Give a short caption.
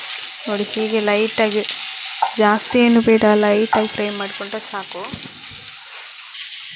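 Onion pieces frying in oil in a steel pan, with a steady sizzle, while a wooden spatula stirs them.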